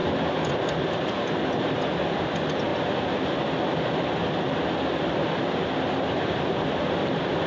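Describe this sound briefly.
Steady rushing of white water from a river rapid, an even roar without a beat.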